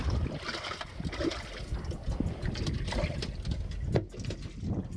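Wind buffeting the microphone on a fishing boat, with water splashing and a sharp knock about four seconds in.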